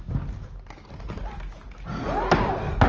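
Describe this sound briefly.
A violin case being shut and stowed in a wardrobe: a few wooden knocks and thuds.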